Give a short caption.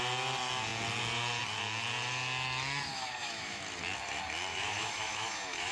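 Chainsaws cutting through a thick felled tree trunk, for most of the stretch two saws at once, one of them a Stihl. Their two-stroke engines run near full throttle, the pitch sagging and recovering again and again as the chains bite into the wood.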